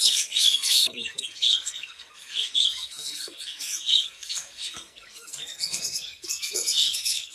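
A flock of caged budgerigars chirping and chattering constantly in quick, high chirps, with a few small knocks and scrapes as a clay pot nest is handled inside a wire cage.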